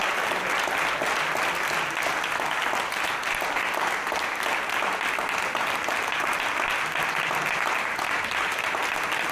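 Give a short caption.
Audience applause: many hands clapping steadily and densely, with no break.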